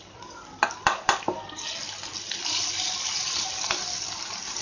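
A spoon taps sharply on a stainless steel pan four times, then about two seconds in a loud, steady sizzle starts as sliced onions and ginger-garlic paste fry in hot oil while being stirred.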